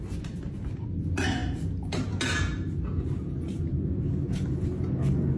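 A metal-and-glass garden stake light clinking and knocking against the floor as a dog carries it in its mouth. Light taps run throughout, with two louder clanks about a second apart near the middle.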